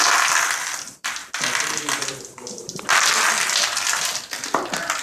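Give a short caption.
Carbonated soda pouring from a plastic bottle and splashing over a person's head and onto the floor, in two long spells of hissing splashing with a short break between them.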